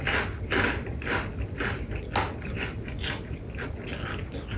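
Wasabi Cheetos being chewed with the mouth close to the microphone: an irregular string of crunches, about two to three a second.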